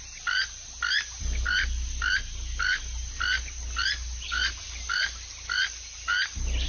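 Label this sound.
animal call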